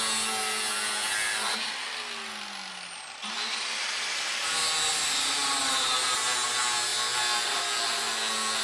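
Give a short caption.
Corded DeWalt angle grinder with a thin cut-off wheel cutting into the metal case of a large pulse capacitor: a steady whine over a harsh grinding hiss.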